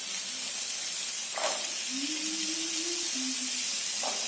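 Onion-tomato masala sizzling in a frying pan as boiled green peas are tipped in by hand, with two brief soft knocks of peas and spoon landing in the pan. A low steady hum that shifts in pitch joins about two seconds in.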